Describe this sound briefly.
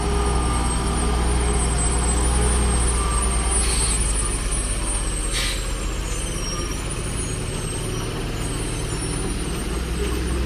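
Heavily loaded multi-axle lorry's diesel engine running low and steady as it crawls slowly round a tight bend, a little louder as it passes close.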